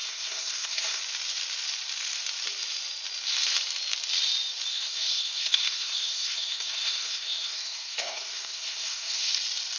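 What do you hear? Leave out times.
Sausages sizzling and frying steadily on a hot camp-stove griddle, with light clicks as a fork turns them.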